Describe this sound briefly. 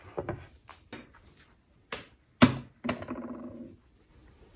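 Porcelain and glass tableware being set down and handled on a kitchen counter: a series of knocks and clinks.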